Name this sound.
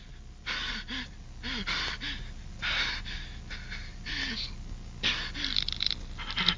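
breathing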